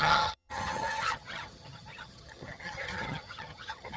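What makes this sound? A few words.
goose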